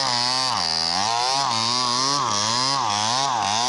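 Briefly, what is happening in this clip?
Falcon two-stroke chainsaw cutting into the trunk of a large teak tree, its engine note wavering up and down under load.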